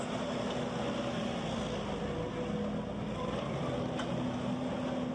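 Kubota SVL75-2 compact track loader's four-cylinder turbo diesel running steadily as the machine drives and turns on a dirt lot, with track and ground noise under the engine note.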